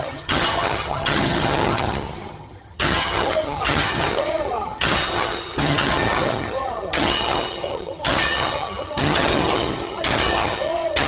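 Handgun shots fired in a string, about a dozen sharp cracks roughly a second apart, each trailed by a ringing echo.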